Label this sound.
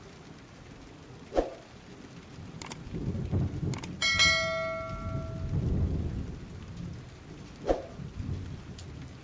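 thunderstorm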